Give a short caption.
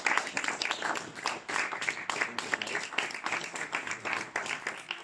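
A small group applauding in a room: many separate hand claps, dense and uneven, with no break.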